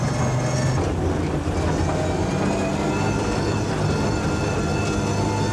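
Ford Escort rally car's engine running steadily under throttle, heard from inside the cabin, with tyres rumbling on gravel. The engine note drops a little about half a second in, then holds steady.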